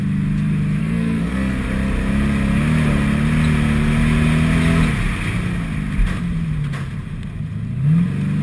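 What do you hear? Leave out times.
Field stock car's engine heard from inside the caged cockpit, revving up and down repeatedly as it is driven hard.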